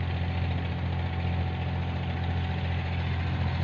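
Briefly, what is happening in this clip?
Wooden abra water taxi's inboard diesel engine running steadily under way, heard from on board.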